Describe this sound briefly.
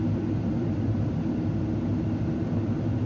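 Steady, loud cabin noise inside a Boeing 777-300ER in the climb, with the low drone of its General Electric GE90-115B engines and several steady hum tones beneath it.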